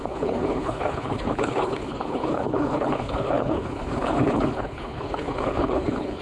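Mountain bike riding fast down a dirt trail: tyres rumbling over the ground with many small rattles and knocks from the bike, and wind buffeting the microphone.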